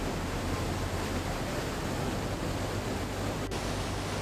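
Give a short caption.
Steady rushing of a cascading mountain stream and waterfalls, an even roar of water. The tone shifts a little at each of several cuts.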